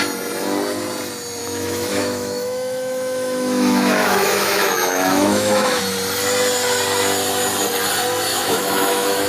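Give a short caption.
Blade 450 electric RC helicopter in flight, its E-flite 3600 kV brushless motor and rotor giving a steady high whine. The pitch is held nearly constant by the ESC governor, wavering only slightly. Several louder rushes of noise swell and fade as it manoeuvres.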